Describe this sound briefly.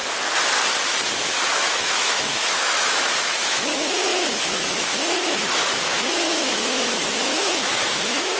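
Steady rushing of airflow over a glider's canopy, heard from inside the cockpit in flight.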